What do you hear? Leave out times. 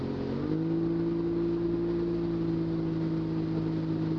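Motorboat engine running at a steady towing speed.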